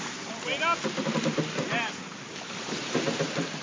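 Wind on the microphone over the wash of water around a sailboat, with short calling voices from the crews about a second in and again about two seconds in.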